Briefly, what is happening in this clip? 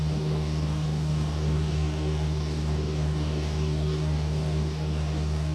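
Cessna light aircraft's piston engine and propeller droning steadily in cruise flight, heard inside the cabin with airflow noise. The drone's tone shifts abruptly a couple of times.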